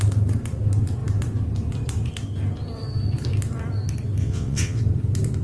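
Rapid, irregular sharp clicks and taps over a low steady hum, with a few short high chirps.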